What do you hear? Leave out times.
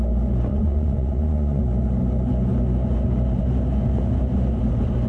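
A motor vehicle's engine running at a steady pitch as it drives over sandy desert tracks, a continuous low drone.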